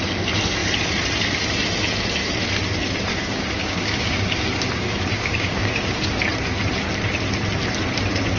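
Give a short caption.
Chunks of pork sizzling in hot oil in a frying pan: a steady hiss full of fine, constant crackling.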